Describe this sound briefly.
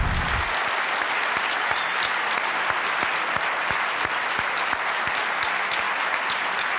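Large conference-hall audience applauding steadily throughout.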